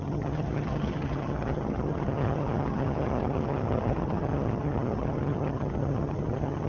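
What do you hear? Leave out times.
Air handling unit's blower running, a loud steady rush of air through the yellow pocket filters, buffeting the microphone as it does.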